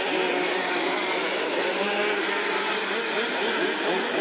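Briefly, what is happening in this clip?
Several 1:5 scale radio-controlled Formula 1 cars with small two-stroke petrol engines racing together, their high buzzing engines revving up and down and overlapping as they lap the circuit.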